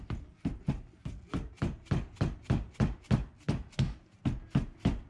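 Orange mallet striking a CV axle joint over and over, a steady run of dull knocks about three a second.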